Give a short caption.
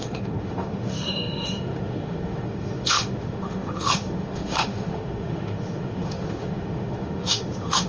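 Crisp potato chips crunching between the teeth as they are bitten and chewed, in short, sharp, irregular crunches about a dozen times, over a steady low hum.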